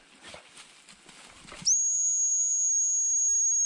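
Rustling and footsteps in long grass, then, about two seconds in, one long steady blast on a high-pitched gundog whistle, held level for over two seconds and cut off sharply.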